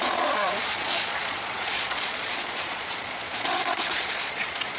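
Charcoal embers under a chicken roasting on a bamboo spit, giving a steady hiss with small crackles. Three short animal calls stand out: one near the start, one in the middle and one near the end.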